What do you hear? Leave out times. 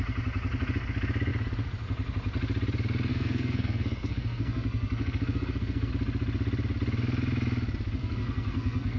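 ATV engine running steadily while riding.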